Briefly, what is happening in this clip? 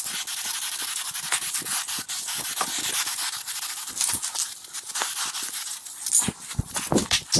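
Aerosol can of clear gloss polycrylic spraying in an even hiss.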